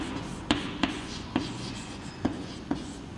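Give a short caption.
Chalk writing on a blackboard: a string of about nine short, sharp taps and scratches, irregularly spaced, as letters are written.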